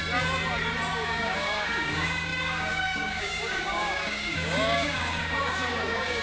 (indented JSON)
{
  "title": "National Taiwan Museum, Taipei City - Traditional temple festivals",
  "date": "2013-11-16 12:15:00",
  "description": "Traditional temple festivals, Ceremony to greet the gods to enter the venue, Binaural recordings, Zoom H6+ Soundman OKM II",
  "latitude": "25.04",
  "longitude": "121.52",
  "altitude": "21",
  "timezone": "Asia/Taipei"
}